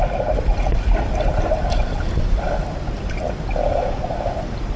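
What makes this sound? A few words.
stream water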